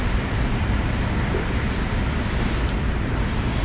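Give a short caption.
Steady low hum with a soft air hiss inside the cabin of a 2016 Toyota Land Cruiser, its engine idling and climate fan running.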